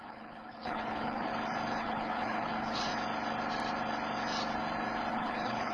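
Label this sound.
background noise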